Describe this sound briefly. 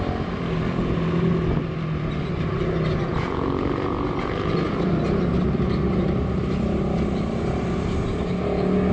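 Motorcycle engine running on the move, its pitch shifting up and down with throttle and gear changes.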